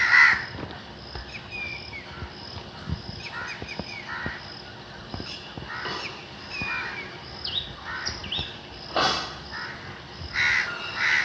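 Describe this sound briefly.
Crows cawing over and over in bouts of harsh calls, with quieter gaps between the bouts.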